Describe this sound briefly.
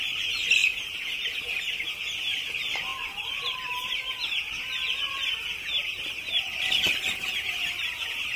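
A dense, continuous chorus of high-pitched peeping from hundreds of ten-day-old broiler chicks.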